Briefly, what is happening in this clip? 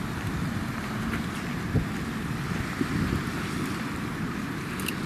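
Wind buffeting the microphone in a flickering low rumble over a steady wash of sea surf.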